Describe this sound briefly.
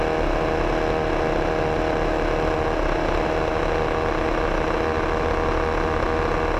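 Two-seater IndyCar's engine heard onboard while lapping at speed, running at a steady pitch that barely changes.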